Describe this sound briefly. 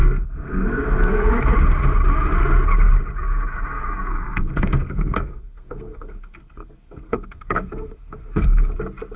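Toy remote-control jeep's motor and gears whining up close from on board, rising in pitch again and again as it speeds up and easing between bursts.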